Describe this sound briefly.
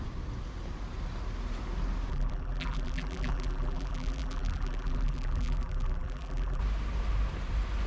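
Outdoor street noise dominated by a low, uneven rumble of wind on the microphone, with road traffic mixed in.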